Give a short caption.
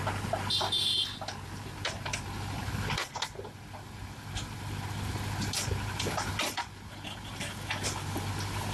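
Mahindra tractor's diesel engine running steadily while its AgriBULL backhoe bucket digs into a pile of broken bricks and stone, with repeated clatters and knocks of rubble against the bucket.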